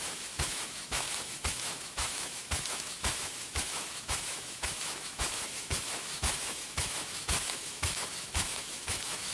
Sound effects > Human sounds and actions
footsteps, carpet, fast walk
walking, footsteps, carpet, foley